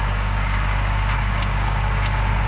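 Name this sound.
tractor engine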